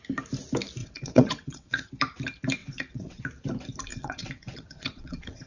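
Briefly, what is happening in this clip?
A spoon stirring liquid in a small glass tumbler: irregular light clinks and taps against the glass, with small sloshing and dripping liquid sounds.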